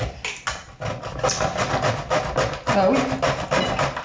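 Rapid, irregular clicking and scraping of kitchen utensils against dishes, several strokes a second.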